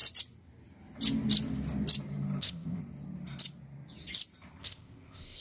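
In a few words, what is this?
nuthatch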